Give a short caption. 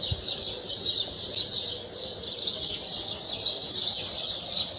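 Many birds chirping in a dense, continuous chorus, a calm birdsong background.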